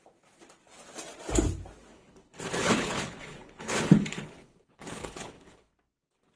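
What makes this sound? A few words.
plastic wrap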